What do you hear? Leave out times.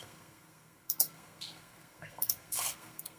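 Computer mouse clicking: a handful of short, sharp clicks at irregular intervals.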